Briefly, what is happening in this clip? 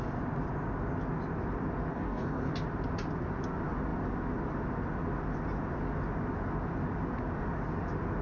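Steady cabin noise of an Airbus A320 in flight: the low, even roar of the jet engines and the airflow over the fuselage, heard from a window seat beside the engine.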